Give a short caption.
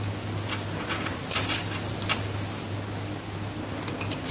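Scattered small clicks and taps of wire and a small metal screw terminal being handled and tightened with a screwdriver.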